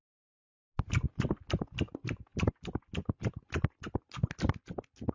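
A brief burst of TV-static hiss with a steady beep cuts off right at the start. After a short silence comes a fast, uneven run of short, wet chomping and smacking sounds, about four or five a second: exaggerated greedy eating.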